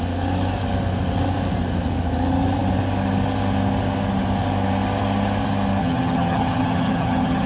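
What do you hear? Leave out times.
Caterpillar D6R XL bulldozer's diesel engine running steadily under load while it pushes dirt.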